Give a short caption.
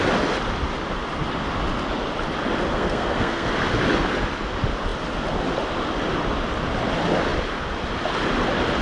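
Black Sea surf.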